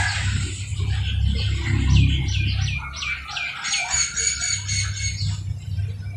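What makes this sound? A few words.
rooster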